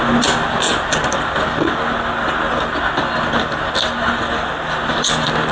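Close-up mouth sounds of a man eating rice and fried tilapia with his hands: chewing with several short, sharp wet smacks and clicks spread through it.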